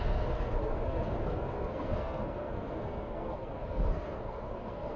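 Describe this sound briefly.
Wind rushing over an action camera's microphone with road noise from a road bike's tyres on a rough lane: a steady rush with a deep rumble.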